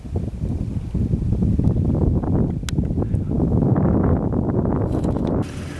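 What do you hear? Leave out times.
Four-engine turboprop drone of a low-flying C-130 Hercules.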